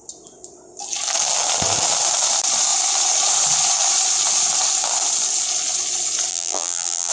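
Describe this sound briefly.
Tempering in hot oil in a stainless steel kadai: a few small pops from mustard seeds.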